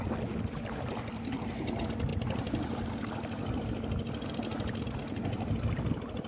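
Feet wading and splashing through shallow river water, with wind buffeting the microphone and a steady low drone underneath.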